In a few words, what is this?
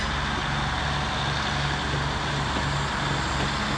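diesel train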